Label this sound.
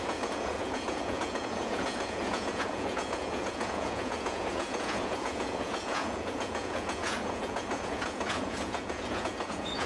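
freight train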